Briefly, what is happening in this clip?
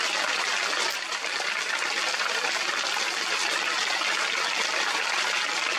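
Steady rain falling, an even, unbroken hiss.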